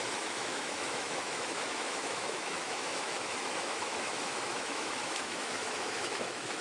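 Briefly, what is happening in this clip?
Rocky stream rushing over small cascades: a steady wash of water.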